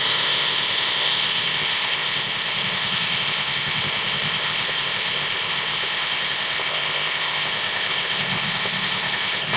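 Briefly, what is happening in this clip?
DIY ceiling-fan-motor alternator being spun at speed by a motor drive, running with a steady high whine while it charges a battery. The whine sags slowly as the load pulls it down.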